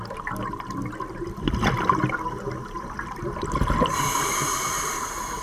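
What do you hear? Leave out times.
Scuba diver breathing through a regulator.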